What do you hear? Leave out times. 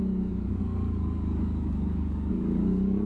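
ATV engine running under changing throttle.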